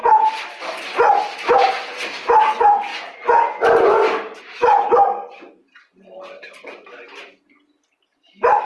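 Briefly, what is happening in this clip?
Shelter dogs barking repeatedly.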